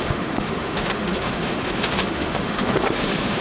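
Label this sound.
tap water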